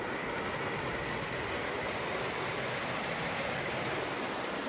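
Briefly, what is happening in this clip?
Train of the Grizzly wooden roller coaster running over its wooden track, a steady rumble and clatter of wheels on the timber structure.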